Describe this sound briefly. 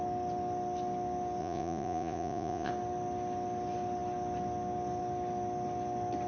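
Steady electrical hum of energized substation power transformers on a 69 kV system, a few faint clicks over it.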